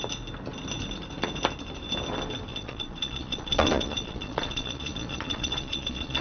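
Steel anchor chain clinking and clanking irregularly as it is pulled out hand over hand, link by link, over a steady high-pitched whine.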